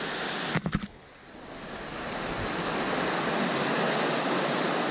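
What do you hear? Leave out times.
Rushing, churning whitewater around an open canoe, a steady loud roar of aerated water heard close to the hull.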